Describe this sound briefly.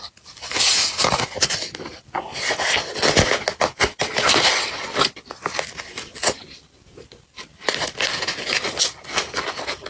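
A paper sticker sheet being handled and stickers peeled off their backing: short bursts of paper rustling and peeling, with small clicks between them.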